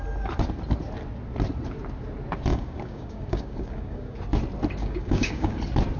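Boxing gloves striking a hanging heavy punching bag: single punches and short combinations, about ten sharp hits spaced half a second to a second apart, the hardest a little over halfway through.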